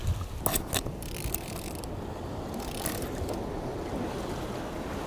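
Baitcasting fishing reel being cranked to bring in a hooked catch, with a few clicks and rubbing sounds in the first second and a half and one more around the middle, over steady wind noise on the microphone.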